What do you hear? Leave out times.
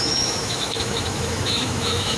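Outdoor forest ambience.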